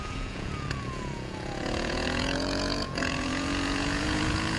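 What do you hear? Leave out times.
Dirt bike engine running at speed under heavy wind noise on a helmet camera, its note dipping briefly a few times as at gear changes.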